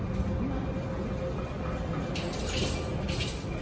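Steady low background rumble of a tram station, with a faint steady hum that fades about halfway and a few short hissy scuffs in the second half.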